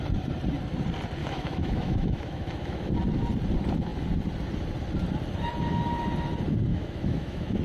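Motorcycle being ridden over a rough off-road track: the engine runs under irregular low thumps and jolts from the bumps, with one short steady high tone a little past halfway.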